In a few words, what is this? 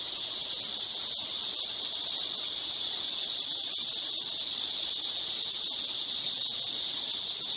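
cicada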